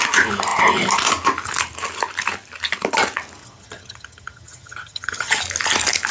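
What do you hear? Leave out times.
Pit bull chewing and gnawing a piece of raw beef held out to it, close to the microphone: a steady run of crunching bites and sharp clicks.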